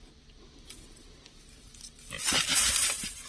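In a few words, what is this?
rustling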